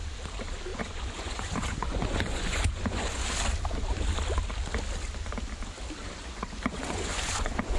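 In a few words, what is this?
footsteps in water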